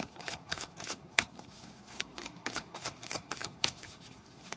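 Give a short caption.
Moonology oracle cards being shuffled by hand.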